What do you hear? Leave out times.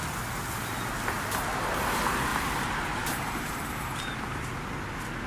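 Street traffic.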